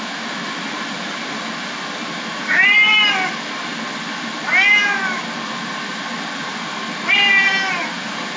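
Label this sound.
cat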